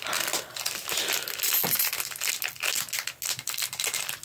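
Foil Pokémon booster pack wrapper crinkling in the hands as it is worked and torn open: an irregular run of sharp crackles.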